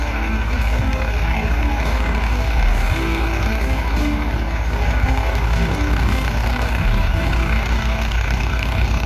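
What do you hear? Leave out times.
Farm tractor's diesel engine running steadily under load as it pulls a tine cultivator through dry soil.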